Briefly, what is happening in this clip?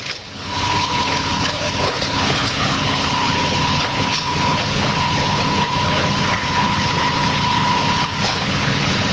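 Case tracked excavator running steadily while it demolishes a wood-framed building, with a steady high whine over the engine that wavers and breaks off now and then.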